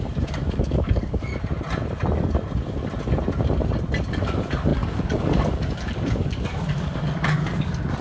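Tractor's diesel engine running steadily as it pulls a mounted row-crop cultivator through the soil between corn rows, with scattered rattles and knocks from the cultivator.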